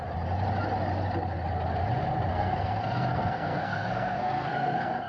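Demolition derby cars' engines running hard as their wheels spin in the dirt. It is a steady, loud din with no single crash standing out.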